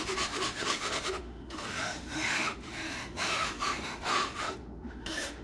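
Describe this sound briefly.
Wire whisk scraping rapidly around a cast-iron skillet, stirring thick milk gravy and breaking up roux lumps as it thickens.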